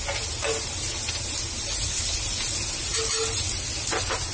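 Chopped onions sizzling in mustard oil in a cast-iron pan. A steel spoon stirs them, scraping and clicking against the pan a few times.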